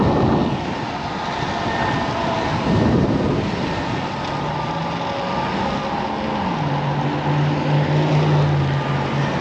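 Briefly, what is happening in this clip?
Kaabo Wolf King GT dual-motor electric scooter riding at speed: a thin, high motor whine that drifts up and down in pitch with speed, over a constant rush of wind and tyre noise.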